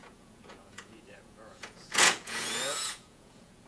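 A power tool, such as a cordless drill or electric ratchet, runs in one short burst about two seconds in. It opens with a sharp, loud rush and then its motor whine rises in pitch for under a second before stopping. Light clicks of tools being handled come before it.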